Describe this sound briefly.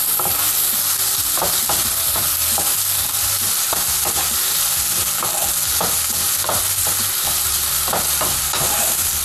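Chopped onions sizzling in hot oil in a nonstick pan as a wooden spatula stirs them.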